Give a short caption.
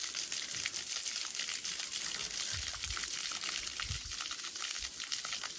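Water running out of a garden hose onto the ground: steady splashing with a fine crackle.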